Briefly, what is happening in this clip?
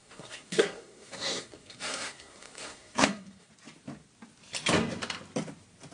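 A string of irregular knocks and clunks with rustling, about nine in all.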